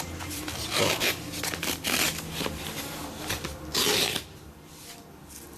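Hands handling a brown cardboard phone box: a series of short scraping, rustling strokes of skin and cardboard, the loudest about three and a half seconds in, then quieter rubbing as the box's string tie is unwound.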